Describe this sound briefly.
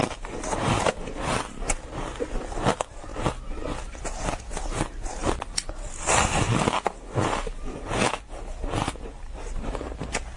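Shaved ice and powdery frozen ice being bitten and chewed: a dense run of crisp, crackling crunches.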